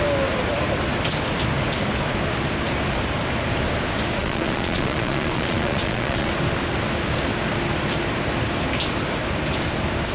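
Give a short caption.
Heavy thunderstorm rain falling steadily, with many sharp clicks of drops splashing on nearby surfaces.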